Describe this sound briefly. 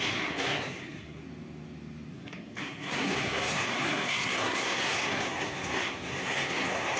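Mini excavator's diesel engine running steadily while its arm tears down a building's roof and walls: several long spells of loud crashing, scraping and clattering of metal roofing sheets and debris, with quieter gaps where only the engine is heard.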